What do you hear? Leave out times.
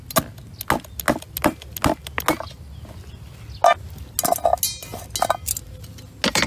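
Steel cleaver chopping a green vegetable on a wooden cutting board.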